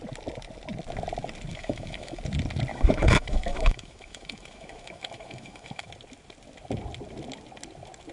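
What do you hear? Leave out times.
Water heard through an underwater camera while snorkelling: a constant faint crackle of small clicks.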